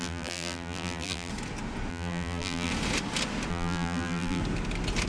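Paper food bag rustling and crinkling in a few short rustles as it is handled, over the steady low hum of the car's engine heard inside the cabin.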